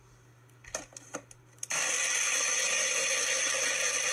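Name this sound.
blender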